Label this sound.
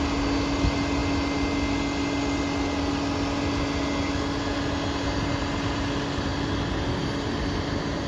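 bus engine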